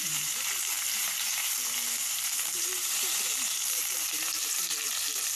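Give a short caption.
Thinly sliced pork, garlic and mushrooms sizzling steadily in their fat on a dark round grill pan over a portable gas burner, a continuous hiss with fine crackles.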